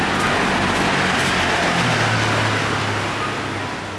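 Street traffic noise with a low, steady engine hum underneath, slowly fading out over the second half.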